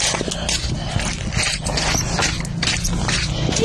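Irregular clicks and taps of a handheld phone being moved about, over a low rumble, with a louder thump just before the end.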